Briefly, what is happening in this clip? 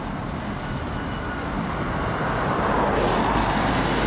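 Heavy trucks driving slowly past on a wet road.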